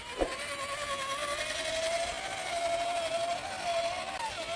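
A Traxxas TRX-4 RC crawler's brushed electric motor and geared drivetrain whining, the pitch wandering up and down with the throttle. About half a second in, there is a quick drop in pitch with a knock.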